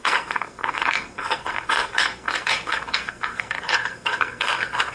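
Irregular clicks, rattles and scraping from a ball-joint speaker wall-mount bracket being handled, a few clicks a second, as its threaded ball piece is turned by hand and screwed into the bracket base.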